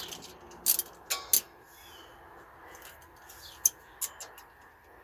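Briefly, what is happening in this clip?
Irregular sharp metal clicks and clinks of a ratchet being worked on an ATV's top front brake caliper bolt.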